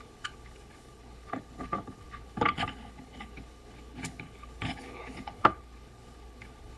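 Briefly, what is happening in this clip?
Scattered small clicks and clatters of a screwdriver, loose screws and the reel body being handled as the side-plate screws are set into a D.A.M. Quick 441N spinning reel.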